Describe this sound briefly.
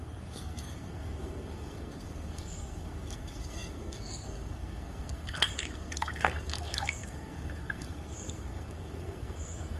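Water splashing and trickling in short bouts as hands work and rinse snakes in shallow stream water.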